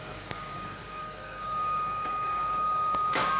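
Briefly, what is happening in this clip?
Cordless stick vacuum cleaner switching on and running with a steady high whine.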